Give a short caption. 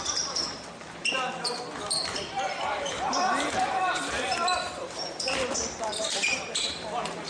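A basketball bouncing on a hardwood gym floor, mixed with voices of players and spectators.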